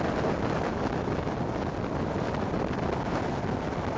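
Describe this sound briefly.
Train running at speed, heard from an open window: a steady rush of wind buffeting the microphone over the train's running noise.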